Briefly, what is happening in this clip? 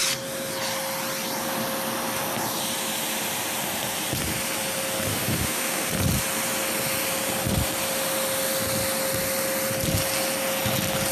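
Vacuum cleaner running steadily with a high, even whine over its rushing suction, with scattered light knocks as the attachment tool works over a pile of spilled debris on carpet.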